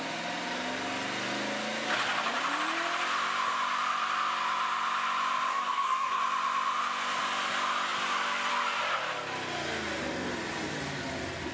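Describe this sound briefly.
Chevy LM7 5.3-litre V8 in a 1992 Nissan 240SX revving up for a burnout.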